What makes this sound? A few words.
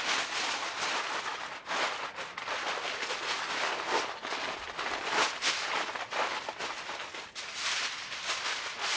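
aluminium foil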